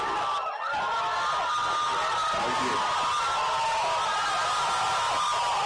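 A large audience cheering and shouting, with many overlapping high-pitched voices. It keeps up steadily and loudly, with only a brief dip just under a second in.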